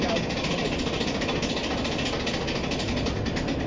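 Fast, steady mechanical rattling, like a jackhammer clatter, that cuts off right at the end.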